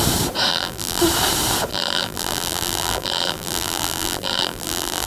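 A man blowing faint, repeated puffs of breath onto a fresh drop of hot-melt glue to cool it and set a toothpick in place, about one breath a second.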